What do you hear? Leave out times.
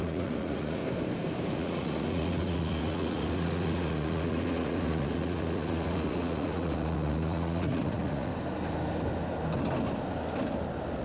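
Heavy tractor diesel engines running steadily under load, among them a Fendt 820 Vario hauling a dumper trailer of earth.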